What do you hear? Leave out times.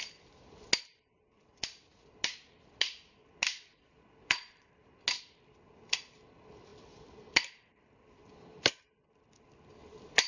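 Dry dead lower branches of conifers cracking and snapping as they are broken off the trunks.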